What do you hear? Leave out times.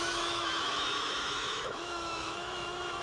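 Huina 1593 RC excavator's electric motors whining steadily as it moves its arm and tracks over the top of the mound. The pitch of the whine shifts several times as different motors start and stop.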